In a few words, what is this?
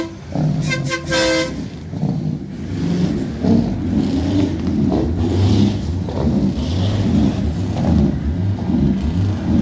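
semi-truck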